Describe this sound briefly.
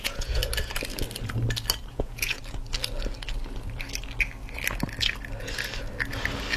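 Eggshell being cracked and picked off a cooked egg by fingers, close to the microphone.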